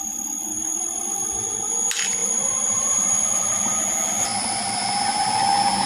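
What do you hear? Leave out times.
Electric motor of a balancing demonstrator rig spinning up a belt-driven rotor disk.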